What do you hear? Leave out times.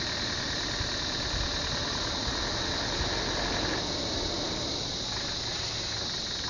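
Steady, high-pitched insect chorus.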